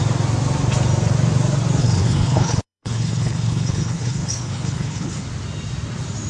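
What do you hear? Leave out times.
A steady low rumble, like an engine running or road traffic.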